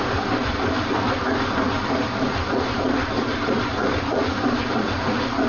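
EBD Classic 1000 front-loading washing machine turning its drum in a vinegar descaling wash at a high water level. A steady motor hum runs under the irregular sloshing and splashing of the water in the drum.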